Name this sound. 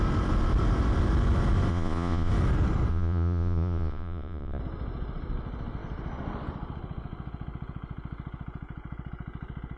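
motorcycle engine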